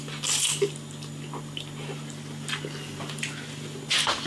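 A man slurping and chewing a mouthful of instant rice noodles: a short slurp about half a second in, then faint wet chewing and mouth clicks, with a few louder ones near the end, over a steady low hum.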